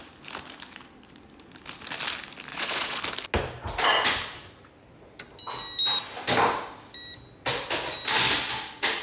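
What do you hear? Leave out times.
Crinkly plastic vegetable bag being rustled, torn open and shaken out in repeated bursts of crackling, with vegetables dropping onto a plastic chopping board.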